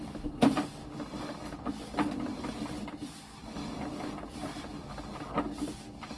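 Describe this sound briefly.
Sewer inspection camera's push cable being fed along the line from its reel: a steady mechanical whirring with scattered sharp clicks and knocks.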